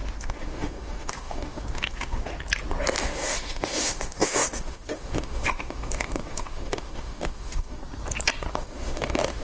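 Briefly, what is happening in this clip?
Close-miked biting and chewing of chocolate-coated bites with a creamy white filling: the chocolate shell crunches and crackles in quick, irregular snaps, over soft wet chewing.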